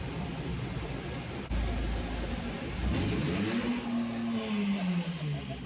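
Loud, steady rush of air into a minivan's open windows, heavy in the low end, plainly from the car wash's air dryer blowers. From about halfway through, a droning tone rises and then slowly falls.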